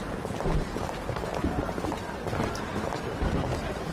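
Footsteps of hard-soled shoes on pavement, an irregular run of short clicks over a low street background.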